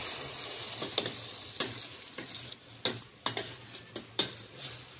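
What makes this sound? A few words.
frying pan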